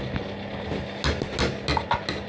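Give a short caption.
A steady low electrical or mechanical hum.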